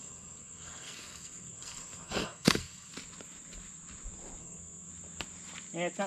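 Steady high-pitched insect chorus in the woods, with scattered footsteps and twig crackles on the forest floor and one sharp crack about two and a half seconds in; a brief voice near the end.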